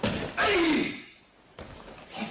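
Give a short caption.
A karateka's loud kiai shout.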